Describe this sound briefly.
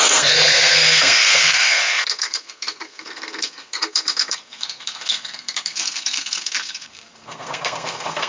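Workshop assembly noise: steel parts and hand tools clinking, knocking and scraping irregularly.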